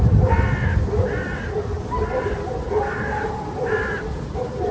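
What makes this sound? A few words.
crow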